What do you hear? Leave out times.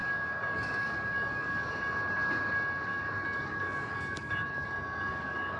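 Freight train cars rolling past a grade crossing, a steady rumble of wheels on rail, with two steady high-pitched tones ringing throughout.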